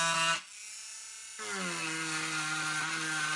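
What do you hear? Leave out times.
A Dremel Stylo+ pen-style rotary tool running in several long stretches, rising in pitch as it spins up each time it starts. It hums with a wavering whine while the bit engraves the face of a wooden board.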